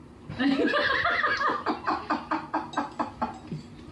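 Laughter: a burst starting about half a second in, breaking into a quick run of short 'ha-ha' pulses that fade near the end.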